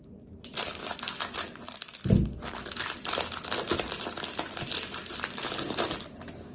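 Small clear plastic bag crinkling as it is handled and worked open, in a stretch of dense crackles, with a soft low thump about two seconds in.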